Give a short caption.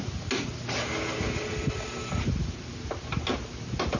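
Cordless battery screwdriver backing screws out of an air fryer's plastic housing: the motor whirs in about four short runs, with sharp clicks and knocks between them.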